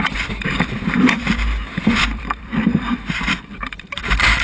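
ATV engine running, picked up by a camera mounted low on the quad's frame, with a low rumble and irregular sharp knocks throughout.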